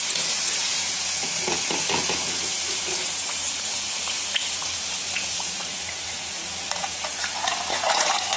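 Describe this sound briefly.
Pakoda deep-frying in hot oil in an aluminium kadai, a steady sizzle.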